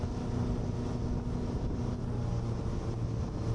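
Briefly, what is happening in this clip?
Speedboat engine running steadily at cruising speed.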